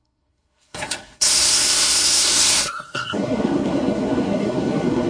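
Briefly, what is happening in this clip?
A string of workshop metalworking sounds cut one after another. Mostly loud, steady hissing and rushing, the brightest stretch from a torch cutting through thick steel amid a shower of sparks.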